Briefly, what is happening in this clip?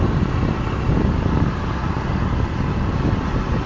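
Steady road noise of a vehicle cruising along a highway: a continuous low rumble of engine, tyres and wind with a faint steady hum over it, unchanging in pace.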